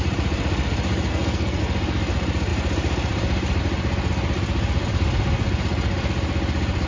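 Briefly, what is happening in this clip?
Gasoline engine of a Woodland Mills portable bandsaw sawmill running steadily.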